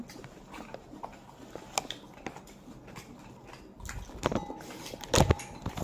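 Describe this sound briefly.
Chewing and scattered light clicks of tableware at a dinner table.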